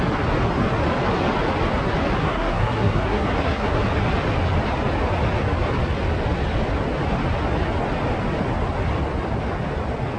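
Steady wind rush on the microphone of a Honda Africa Twin motorcycle riding along a gravel road, with engine and tyre noise blended in, easing slightly near the end.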